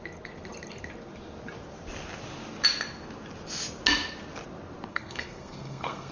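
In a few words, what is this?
drink pouring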